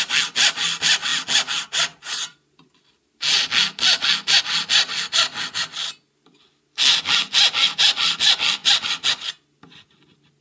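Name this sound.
hand saw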